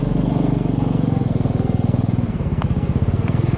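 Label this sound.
engine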